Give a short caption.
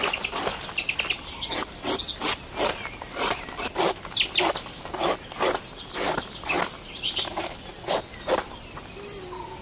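Birds chirping and singing.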